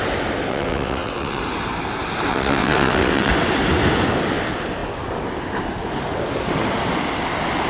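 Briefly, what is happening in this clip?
Surf breaking and washing up the beach.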